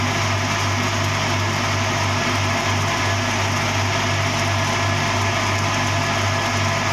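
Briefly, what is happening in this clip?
Arc welding on a large-diameter TKY pipe joint: a steady, unbroken electric buzz with a strong low hum and a hiss of arc crackle, holding even throughout.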